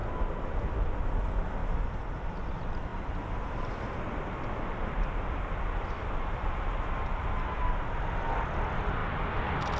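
Airbus A330-243's two Rolls-Royce Trent 772B turbofans on final approach: a steady rumbling rush with a faint whine that dips in pitch near the end as the airliner draws close.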